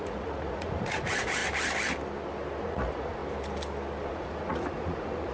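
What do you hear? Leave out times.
Glued, taped wooden segment rings being handled and pulled apart.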